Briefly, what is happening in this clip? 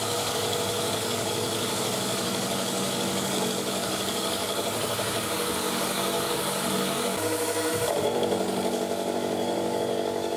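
Wabeco F1200 bench milling machine running, its spindle whining steadily as a 16 mm HSS end mill cuts a cast part.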